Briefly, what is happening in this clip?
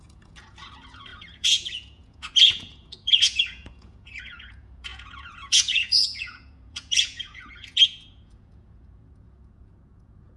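Pet budgerigars chirping in short, sharp calls.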